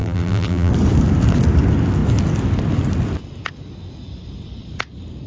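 Campfire crackling under a loud, steady low rumble, which cuts off about three seconds in. Then two sharp clicks, a hammerstone striking a stone cobble core to knock off sharp flakes (Oldowan-style knapping).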